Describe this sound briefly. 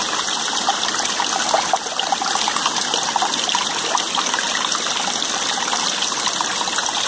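Small shallow stream trickling and splashing over rocks: a steady babble made of many small splashes.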